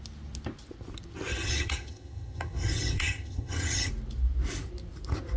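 Coin scraping the latex coating off a scratch-off lottery ticket in short strokes, with a couple of sharp clicks about one and a half and two and a half seconds in.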